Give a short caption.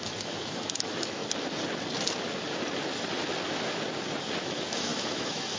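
Wind rushing over a bicycle's handlebar-mounted camera microphone, with tyre noise from a road bike rolling at speed on pavement.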